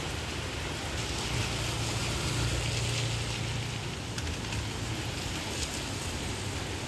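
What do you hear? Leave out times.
Steady rain falling and pattering on wet pavement and canvas awnings, an even hiss with a low hum coming and going beneath it.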